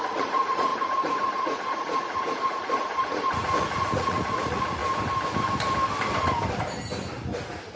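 Ultrabest Bheem airless paint sprayer running as it builds pressure: a steady high motor whine over the fast, even clatter of the pump. A heavier low rumble joins about halfway, and near the end the whine glides down and stops while the clatter carries on.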